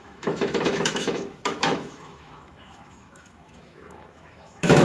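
Metal skimmer knocking and scraping against a steel cooking pot: a rattling scrape for about a second, two sharp clicks, then a loud knock near the end.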